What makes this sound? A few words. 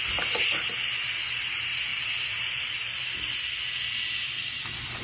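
pressure cooker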